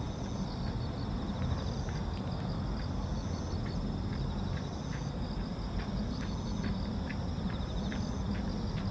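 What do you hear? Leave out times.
Insects chirping in a reedbed.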